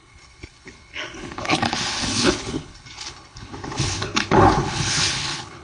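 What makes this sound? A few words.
shoebox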